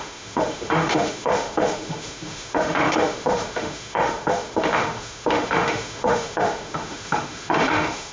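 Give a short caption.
A spatula stirring and scraping sliced onions, ginger and garlic as they fry in oil in a pan, in quick repeated strokes over a low sizzle.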